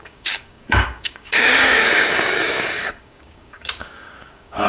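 A drinking glass set down on a wooden table with a sharp thud, followed by a long breathy exhale after a gulp of soju and beer, fading away, and a short hummed grunt near the end.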